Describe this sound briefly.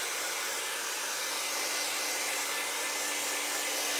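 Handheld hair dryer running steadily and loudly: a continuous rush of blown air over a steady motor hum. It is drying freshly applied chalk ink on a fabric pillow cover before heat-setting.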